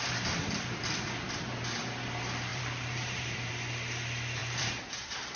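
Genie garage door opener's motor running steadily with a low hum as it lowers the door; it stops about four and a half seconds in as the door shuts.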